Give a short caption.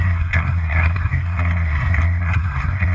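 Bicycle ride heard through an action camera's microphone: wind buffeting the mic and tyre and road noise, a low rumble under a steady rush.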